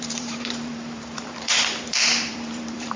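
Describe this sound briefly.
Paper pages of a hardcover book rustling as they are handled.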